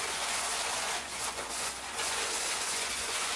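Inflated latex 260 twisting balloons rubbing against each other and against hands as they are twisted and handled, an irregular rustling rub that swells and dips.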